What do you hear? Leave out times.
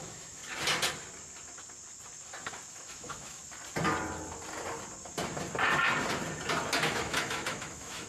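Corrugated sheet-metal siding panel being handled and lifted into place: the thin metal sheet rattles, flexes and knocks in several bursts.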